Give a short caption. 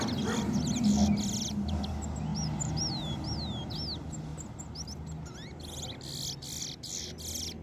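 Two caged twa-twa (seed finches) singing against each other.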